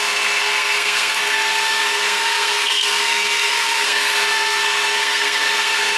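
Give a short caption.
Steady electric whine and hum of the Draco 3 humanoid robot's motors, several tones held level.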